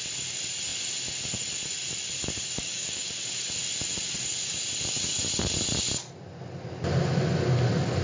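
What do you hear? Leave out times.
Pressure cooker whistling: steam hissing out from under the lid's whistle weight.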